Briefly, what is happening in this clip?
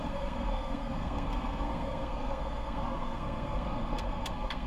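Light single-engine plane's piston engine and propeller running steadily, heard from inside the cockpit as it rolls down the runway.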